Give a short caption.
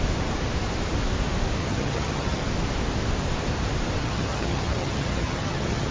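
Pink noise test tone: a steady, even hiss spread across the whole frequency range, fuller in the lows than white noise, without any change.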